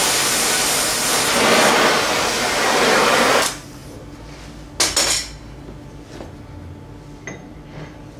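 A loud, steady rushing hiss of a jet of air or gas, which cuts off sharply about three and a half seconds in. It is followed by a few light metallic clinks with a brief ring, about four and a half seconds in and again near the end.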